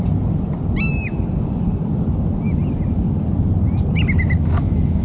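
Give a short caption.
A steady low rumble of outdoor background noise.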